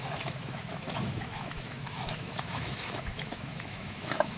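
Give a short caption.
Cattle eating feed from a plastic bucket close by, with scattered clicks and rustles of muzzles in the feed and grass.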